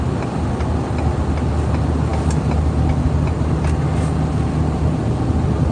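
Steady cabin drone of a 2019 Ford F-250 with its 6.7-litre Power Stroke V8 turbodiesel, cruising with road noise, heard from inside the cab. A faint, even ticking runs underneath, and a car going the other way hisses past about four seconds in.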